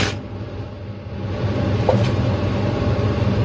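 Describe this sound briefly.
A carrot being peeled into strips and cut on a plastic cutting board: a run of short scraping strokes and light taps over a steady low background hum.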